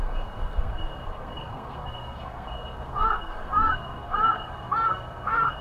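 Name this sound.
crow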